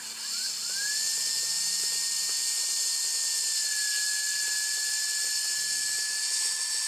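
The battery-powered DC motor and belt-driven spinner shaft of a cotton candy machine spinning up about a second in, then running at a steady speed with a high whine and hiss. It is on a test run, its freshly oiled bearing turning smoothly.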